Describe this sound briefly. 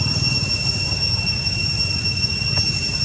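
A steady low rumble with a constant high-pitched whine over it, unchanged throughout.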